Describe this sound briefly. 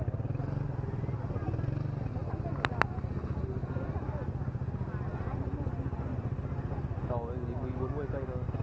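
Low, steady hum of idling motorbike engines under the chatter of a waiting crowd.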